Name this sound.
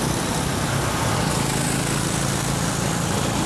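traffic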